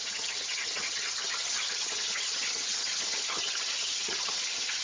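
Breaded chicken drumsticks and thighs frying in shallow hot corn oil in an electric skillet: a steady sizzle full of small crackles, with a few faint clicks.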